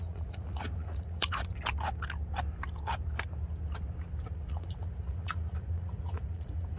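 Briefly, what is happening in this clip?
A man chewing a mouthful of grilled Korean beef (hanwoo) close to the microphone, with many short wet mouth clicks and smacks, over a steady low hum.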